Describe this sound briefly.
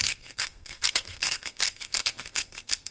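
Rapid crinkling rustle as granulated consommé is shaken out of a foil stick packet into a saucepan of soup.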